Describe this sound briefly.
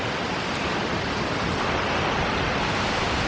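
Ocean surf and wind making a steady rushing noise, its low rumble dropping away and returning a few times.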